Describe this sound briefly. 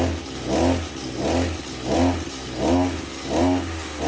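Kubota DB262 26cc two-stroke brush cutter engine running with its blade spinning.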